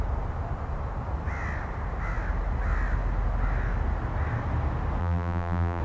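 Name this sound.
crow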